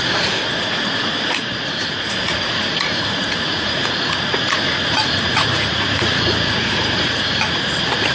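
Metal forks clinking against a plate of noodles, about ten short sharp clinks scattered through, over a steady high-pitched insect drone in the background.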